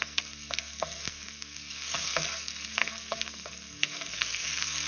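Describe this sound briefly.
Onions, green chillies and curry leaves sizzling in hot oil in a wok. A wooden spatula stirs them, scraping and clicking against the pan many times. The sizzle swells and fades a couple of times as the food is turned.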